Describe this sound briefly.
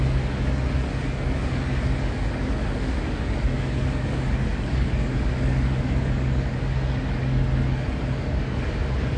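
Steady low engine hum mixed with constant urban traffic noise, unchanging throughout.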